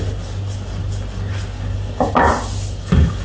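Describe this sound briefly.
Handling of fondant and a wooden rolling pin on a stone countertop covered with plastic wrap: a few sharp knocks of the pin against the counter.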